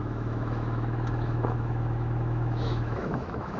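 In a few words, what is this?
car engine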